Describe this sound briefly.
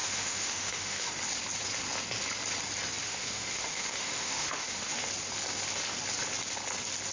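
Butter, garlic and pesto sauce sizzling in a stainless steel frying pan on an induction hob.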